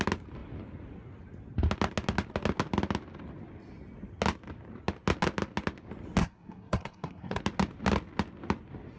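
Aerial fireworks shells bursting: quick clusters of sharp bangs, with single bangs between them.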